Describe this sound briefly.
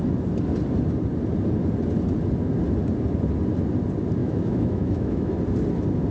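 Cabin noise of an Airbus A320neo on its takeoff run, its CFM LEAP-1A engines at takeoff power: a loud, steady rumble with a thin, steady whine above it as the jet accelerates down the runway and lifts off.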